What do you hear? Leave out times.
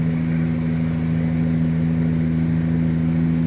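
Caterpillar 3406E inline-six diesel of a Peterbilt 379 running steadily under way, heard inside the cab, holding an even pitch.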